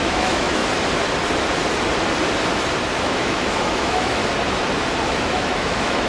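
Steady, even rushing noise on an underground subway platform beside a standing Seibu 40000 series train, the hum of the stopped train and the station's ventilation, with no movement or announcements.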